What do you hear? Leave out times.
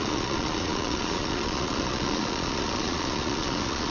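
Steady rushing air from a fan-driven blower, with a faint steady whine in it.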